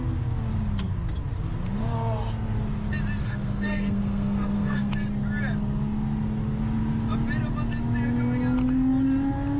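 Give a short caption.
Lotus Exige Sport 380's supercharged V6 under hard acceleration on track, the engine note climbing through the revs and dropping sharply at each upshift, several times, with steadier stretches at constant speed in between.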